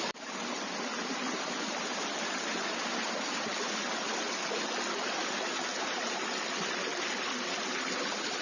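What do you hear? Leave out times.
Shallow stream running over rocks and small cascades.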